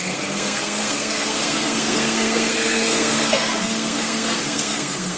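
Electric mixer grinder running with its small steel jar, grinding green chillies, shallots and salt into a chutney paste. The motor spins up right at the start, runs steadily, and begins to wind down near the end.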